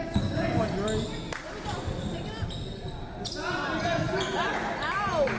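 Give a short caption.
Basketball bouncing on a hardwood gym floor during a game, with sneakers squeaking and players' voices calling out, all echoing in a large hall.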